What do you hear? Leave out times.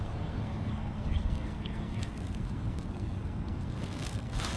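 Outdoor ambience: a steady background hiss with birds chirping now and then, and a few brief rustles.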